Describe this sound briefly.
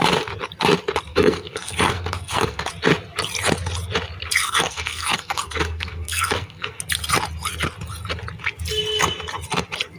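Close-up chewing of refrozen freezer frost chunks: a dense run of crisp, irregular crunches.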